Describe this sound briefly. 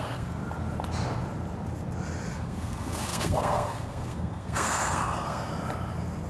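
Two full-speed swings of a weighted SuperSpeed Golf speed-training stick (the heavy stick), each a short swish through the air.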